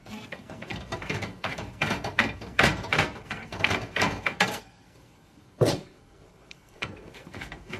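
Phillips screwdriver turning out a screw in a metal computer case: a quick run of clicks and scrapes for about five seconds, one sharp click about five and a half seconds in, then softer handling noises near the end.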